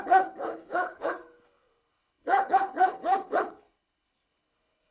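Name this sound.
dog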